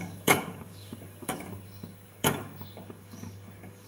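A silicone spatula knocking and scraping against a metal pan while stirring melted jaggery: three knocks about a second apart, the first and last the loudest.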